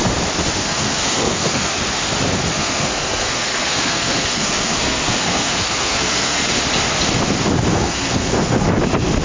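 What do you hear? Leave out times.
Rough sea waves breaking continuously on a rocky shore, a steady rush of surf with wind buffeting the microphone.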